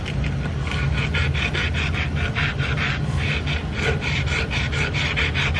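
A strip of sandpaper pulled back and forth around a percussion rifle's cap nipple, shoe-shine style, in quick, even scraping strokes, several a second. The nipple is being sanded down a little so the percussion caps fit snugly and fire every time.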